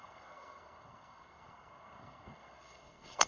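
Golf driver striking a teed ball on a tee shot: one sharp crack about three seconds in.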